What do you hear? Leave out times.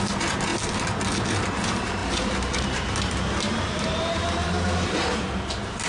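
Pizza cutter slicing through the crisp, freshly baked crust of a pizza on a wooden board: a run of crackling crunches and clicks.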